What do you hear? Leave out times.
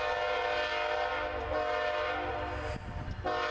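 BNSF diesel freight locomotive's multi-note air horn sounding three long blasts, the third the longest, over the low rumble of the locomotive and train.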